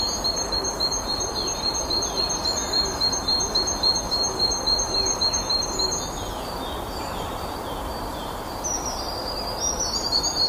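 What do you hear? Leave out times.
Forest ambience.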